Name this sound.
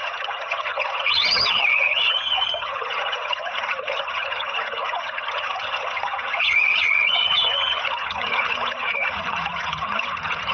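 orange-headed thrush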